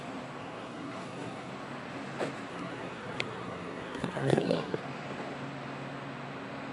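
Steady low hum with a few light clicks and one louder knock just before four and a half seconds in: plastic being handled as a funnel is set into a plastic bottle.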